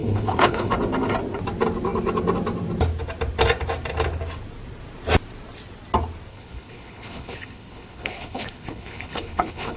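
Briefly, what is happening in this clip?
Screwdriver and gloved hands working on the rusty metal top of a 1930 Peugeot Frères coffee grinder.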